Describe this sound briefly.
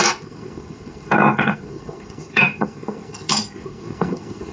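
Metal wok spatula scraping and clinking against a plate as food is pushed off it, a string of quick clinks.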